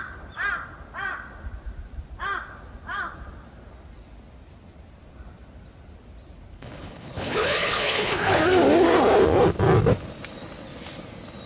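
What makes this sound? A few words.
crow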